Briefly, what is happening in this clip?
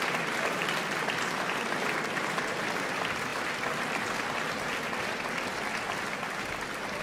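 Audience applauding steadily.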